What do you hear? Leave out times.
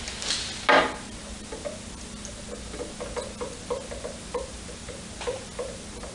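A few short knocks and clicks.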